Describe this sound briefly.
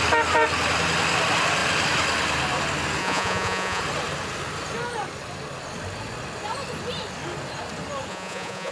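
A pickup truck towing a large trailer passes slowly with a steady low engine hum over crowd chatter.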